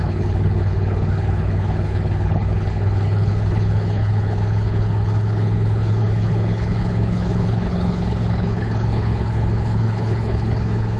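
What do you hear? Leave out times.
Twin-turbo Ford F-100 pickup's engine heard from inside the cab while driving.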